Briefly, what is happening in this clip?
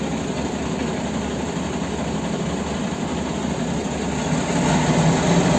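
Cabin noise of a Mercedes-Benz O305 city bus under way.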